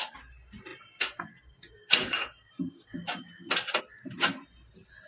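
A wrench and brass pipe fittings clicking and clinking while the connections of a small pressure booster pump are tightened, about ten sharp, irregular clicks.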